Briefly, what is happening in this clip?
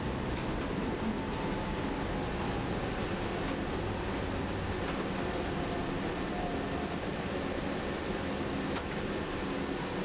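Interior sound of a 2017 New Flyer XN40 Xcelsior CNG bus with a Cummins ISL-G engine.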